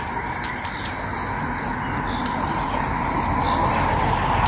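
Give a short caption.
Mute swans and cygnets dabbling for food in shallow water at the bank.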